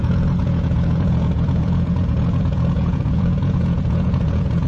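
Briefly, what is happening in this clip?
Turbocharged Dodge Viper V10 drag car idling steadily.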